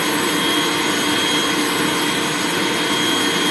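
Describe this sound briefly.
Pet grooming dryer blowing steadily: a constant rush of air with a thin high whine on top.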